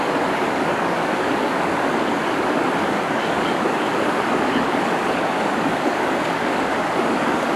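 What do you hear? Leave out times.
Steady rushing of a creek's running water carried up from the valley below. A few short high chirps stand out.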